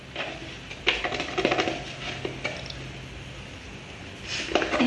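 Scattered clinks and knocks of kitchen utensils against an aluminium frying pan on a gas stove, with the loudest knock near the end.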